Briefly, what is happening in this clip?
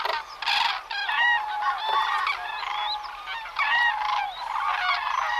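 A flock of cranes calling in flight: many overlapping trumpeting calls, rising and falling in a dense chorus.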